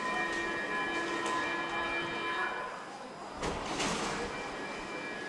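Metro train standing at an underground platform with its doors open, giving a steady whine of several high tones. The whine drops away about two and a half seconds in, a short burst of noise comes about a second later, and the whine returns near the end.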